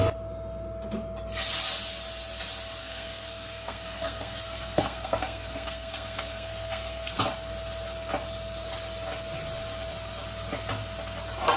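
Whole fish rubbed with salt and turmeric sizzling in hot oil in a kadai, starting abruptly about one and a half seconds in as they go into the pan, with light clinks of a utensil against the pan and plate.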